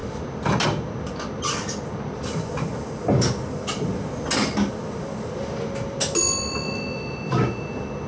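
Several separate knocks and clunks inside a stopped electric train's cab, over its steady hum. About six seconds in comes a click, then a short, steady high beep.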